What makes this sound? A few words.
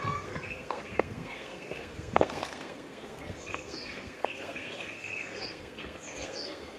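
birds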